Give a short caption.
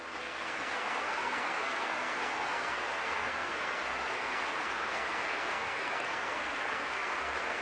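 A large concert audience applauding.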